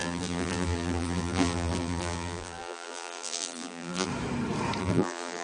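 Outdoor town-street ambience: a low rumble that cuts out abruptly about two and a half seconds in, over a faint background hum with scattered small clicks.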